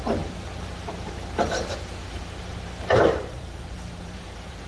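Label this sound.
metal tools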